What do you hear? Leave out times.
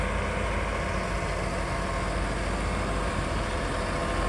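A John Deere track tractor's diesel engine and a Spudnik potato harvester running steadily.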